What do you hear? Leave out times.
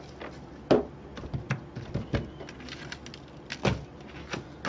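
Knife cutting vegetables on a cutting board.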